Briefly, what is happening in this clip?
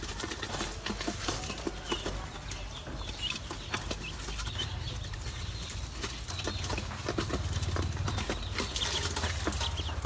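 Ducklings feeding in a metal bowl: quick, irregular taps and clicks of bills pecking grain off the metal and feet shuffling on it, with a few short high peeps.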